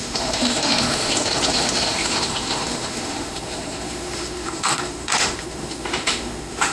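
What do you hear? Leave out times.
Commercial toilet with a chrome lever flushometer valve flushing.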